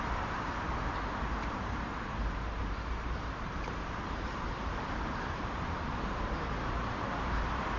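Steady outdoor city street noise: an even roar with a deep rumble underneath, without any single event standing out.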